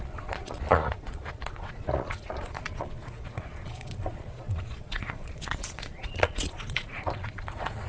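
Close-miked mukbang eating: a person biting into and chewing momos, with irregular wet clicks and smacks of the mouth over a faint low hum.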